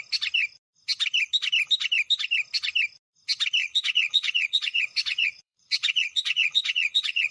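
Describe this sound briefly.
Sooty-headed bulbuls calling in a noisy chatter of quick repeated notes.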